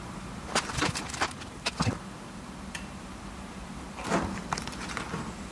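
A handful of sharp little clicks and taps in the first two seconds, then a short rustle about four seconds in: hands handling resistors and fitting them into a bare printed circuit board.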